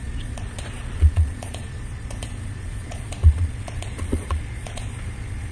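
Computer keyboard keys tapped in short irregular runs, with a few soft low thumps, as values are entered into the pattern-making software.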